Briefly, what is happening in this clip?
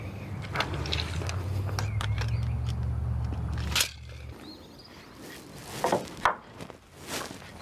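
A scattering of sharp wooden knocks and clacks as lumber blocks and tools are handled and set between floor joists.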